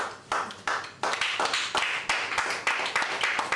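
Audience applause: sharp hand claps close to the microphone, several a second, starting suddenly and running on steadily.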